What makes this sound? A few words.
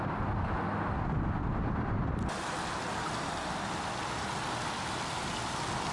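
waterfall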